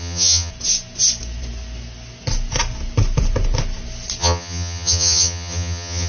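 Hands squeezing and kneading soft Play-Doh modelling clay: three soft hissing squishes in the first second or so, then a run of dull pats and thumps as the lump is pressed on the table. Later come a few sharp plastic clicks as a toy rolling pin is picked up.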